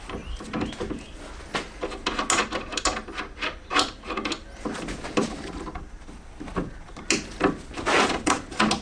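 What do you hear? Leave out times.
Hand-lever rivnut tool being worked to set an M10 rivnut in a steel chassis rail: bursts of rapid rasping clicks as the threaded mandrel is wound and the handles are pulled together, with short pauses between.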